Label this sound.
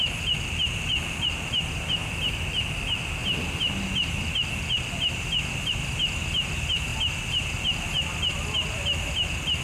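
animal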